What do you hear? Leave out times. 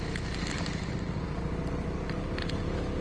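Motorcycle engine running under way.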